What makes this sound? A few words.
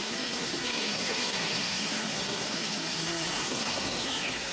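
CNC machine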